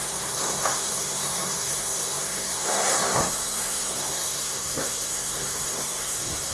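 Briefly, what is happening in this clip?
Syma S111G micro RC helicopter's small electric motors and coaxial rotors whining.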